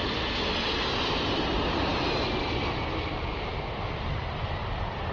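Four-engined Boeing 747 jetliner passing low on landing approach: loud, steady jet engine noise with a high whine that slowly falls in pitch as it goes by.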